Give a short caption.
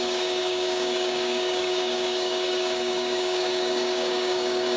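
Electric pressure washer's motor and pump running with a steady whine and the hiss of its spray.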